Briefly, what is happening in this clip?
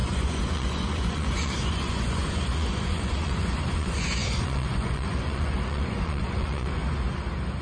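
DART light rail train pulling away along the tracks, heard as a steady low rumble.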